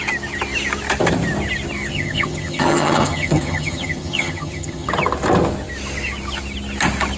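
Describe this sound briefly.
A flock of white meat chickens (broilers) in a chicken tractor clucking and peeping, with several sharp knocks and clatters of plastic buckets being handled.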